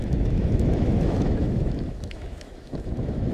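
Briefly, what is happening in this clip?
Off-road vehicle running along a wet dirt trail: a dense engine and tyre rumble with wind buffeting the microphone and scattered small ticks.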